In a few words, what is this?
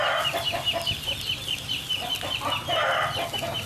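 chicken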